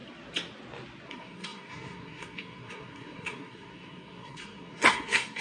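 Close-up eating sounds of a person eating rice and snails cooked in coconut milk by hand: scattered small lip smacks and wet mouth clicks, then three loud quick sucks about five seconds in as snail meat is sucked from the shells.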